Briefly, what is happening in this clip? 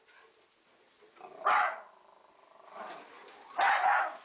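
Jack Russell terrier barking sharply at a carpet sweeper, with a growl between the first two barks.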